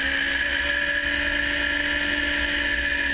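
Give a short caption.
Radical race car's engine running hard under load, recorded from the cockpit.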